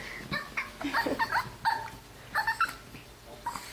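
Small Chihuahua-pug mix dog making a series of short, quiet, high-pitched whines, the sound of a dog excitedly greeting its owner.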